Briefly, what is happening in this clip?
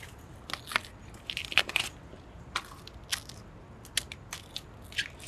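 Fresh bamboo shoot having its tough outer sheath peeled off by hand: a string of short, irregular crackling tears and crunches as the layers strip away from the tender inside.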